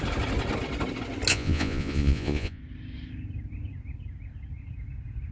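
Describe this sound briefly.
Golf cart engine running steadily with a low rumble.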